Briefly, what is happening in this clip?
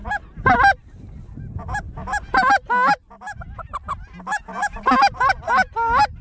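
A flock of geese honking overhead.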